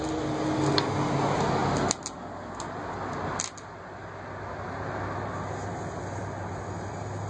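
Electric arc from a rewound microwave oven transformer metal melter, drawn between hand-held electrodes: a loud crackling hiss over the transformer's steady low hum. The crackle drops sharply about one and a half seconds in and again near three and a half seconds in, leaving mainly the hum with a softer hiss.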